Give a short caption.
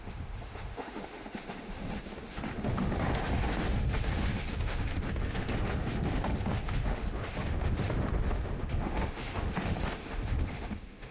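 Mountain bike riding fast down a rocky dirt trail, heard up close on the bike: a loud, uneven low rumble of tyres on the ground and wind, with frequent sharp knocks and rattles as the bike hits rocks and bumps.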